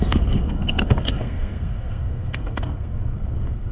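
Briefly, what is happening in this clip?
A vehicle driving at road speed: a steady low rumble of engine and road noise.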